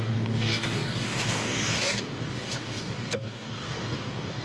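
Baitcasting reel's spool whirring as line pays out during a cast: a hiss that falls in pitch for about a second and a half, followed about a second later by a single sharp click. A steady low hum runs underneath.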